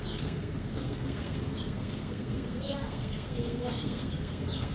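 A bird repeating a short, high, falling chirp about once a second, over a steady low background noise.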